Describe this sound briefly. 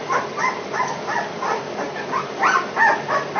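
Blue pit bull puppies whimpering and squeaking faintly in many short, high cries.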